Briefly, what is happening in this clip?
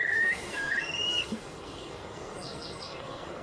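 Birds singing.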